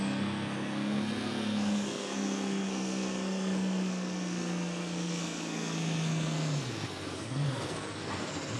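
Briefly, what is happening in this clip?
Pro Farm pulling tractor's turbocharged 466-cubic-inch diesel at full throttle under load, with a high turbo whistle climbing over the engine.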